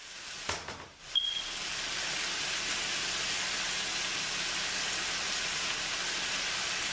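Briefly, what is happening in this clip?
Pork and bell peppers sizzling steadily in a skillet. The sound fades in after a short silence.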